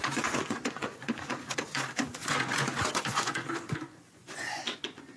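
A quick, irregular run of sharp clicks and knocks for about four seconds, then quieter, with a short rustle and a couple of single clicks as a portable boombox is set down on a carpet.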